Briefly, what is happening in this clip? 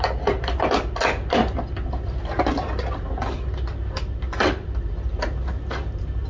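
Irregular sharp crackles and clicks of an LED light strip and its clear plastic packaging being handled and pulled out.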